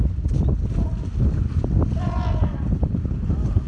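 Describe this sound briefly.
Wind buffeting the microphone.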